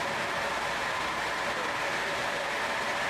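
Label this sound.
stream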